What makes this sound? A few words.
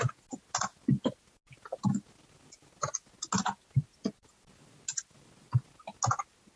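keyboard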